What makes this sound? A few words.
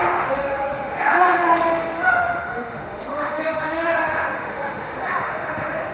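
basketball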